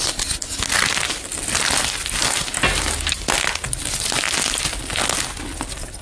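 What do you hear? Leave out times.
Soft blocks of dyed gym chalk crushed and crumbled between fingers: irregular dry crunching and crackling, with a few sharper snaps, and softer rustling as hands work through the loose chalk powder.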